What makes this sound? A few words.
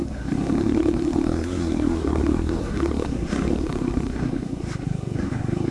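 dirt bike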